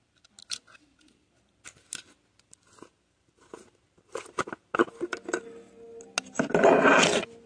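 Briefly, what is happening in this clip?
Scattered clicks and taps of handling, and a white plastic tub's lid being worked off.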